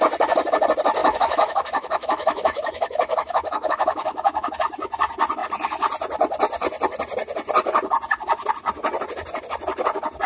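Hand file scraping back and forth along the edge of a Stratocaster-style guitar body in quick, steady strokes, rounding off the squared edge.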